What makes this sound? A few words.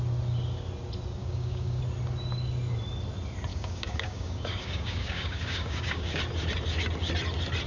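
frying eggs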